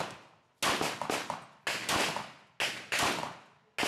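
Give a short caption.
Pistol fired rapidly in strings of shots, often in quick pairs, dozens of shots in all.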